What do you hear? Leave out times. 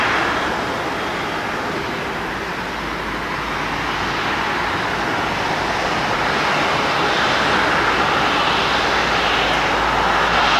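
Boeing 777-200ER's Rolls-Royce Trent jet engines running as the airliner taxis after landing.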